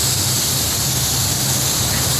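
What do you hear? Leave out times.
Phoenix Composites gelcoat spray gun spraying gelcoat as a steady high hiss.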